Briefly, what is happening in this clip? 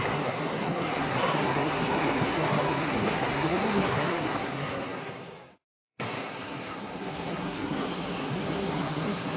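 Water rushing steadily over rocks at a small waterfall and cascading stream, pouring into a plunge pool.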